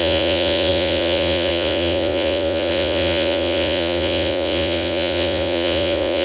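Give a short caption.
A DPL-200 200 W pulsed laser cleaning machine stripping paint from a white car panel. It gives a steady machine drone with a few fixed tones, under a continuous hissing crackle as the paint is burnt off.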